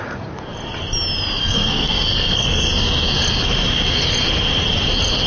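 A steady high-pitched insect-like trill, such as a cricket, that starts about half a second in over faint outdoor background noise.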